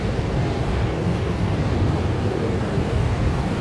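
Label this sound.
waterfall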